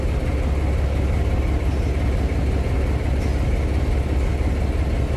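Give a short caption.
Class 14 diesel-hydraulic locomotive's Paxman Ventura engine idling steadily close by, a deep, even hum.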